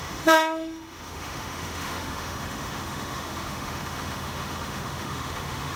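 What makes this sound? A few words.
diesel railcar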